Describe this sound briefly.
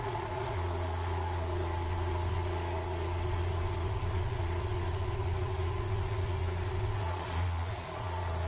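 Porsche 911 Carrera 4S (991.1) 3.8-litre naturally aspirated flat-six on a cold start, running at a steady fast idle through a newly fitted Porsche Sports Exhaust rear silencer.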